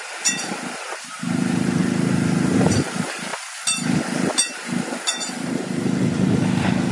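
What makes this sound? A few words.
motor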